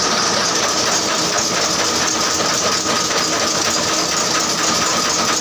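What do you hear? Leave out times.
Several flywheel-driven screw-making machines running together: a loud, steady mechanical clatter with a constant high ringing tone and hiss over it.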